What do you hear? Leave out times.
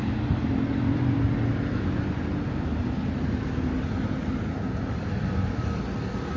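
Road traffic going by steadily, engines and tyres swelling and easing.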